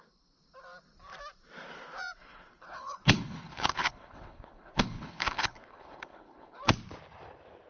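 A flock of Canada geese honking overhead, then three loud shotgun shots, the first about three seconds in and the others roughly a second and a half to two seconds apart, with honking going on between them.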